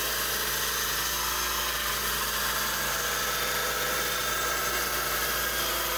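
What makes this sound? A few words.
belt grinder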